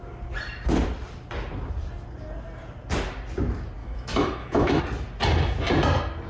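Steel picks of ice tools knocking and scraping on plastic climbing holds during dry tooling: one sharp knock about half a second in, then a run of knocks and short scrapes over the last few seconds.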